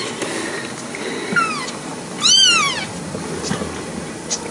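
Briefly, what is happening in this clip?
Young Ragdoll kittens mewing repeatedly.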